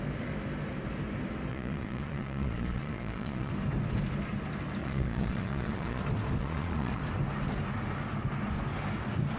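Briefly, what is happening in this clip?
Car engine and road noise heard from inside the cabin while driving: a steady low hum over tyre noise.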